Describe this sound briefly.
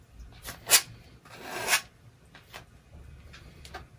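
Palette knife scraping oil paint across canvas in a handful of short strokes.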